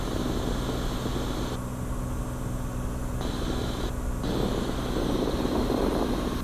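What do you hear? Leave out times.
Cirrus SR20's single piston engine and propeller drone steadily in cruise flight, heard from inside the cockpit as an even low hum.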